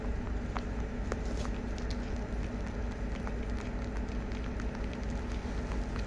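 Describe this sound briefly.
Lop-eared rabbits chewing and nibbling dry hay: faint, scattered crunching clicks over a low steady hum.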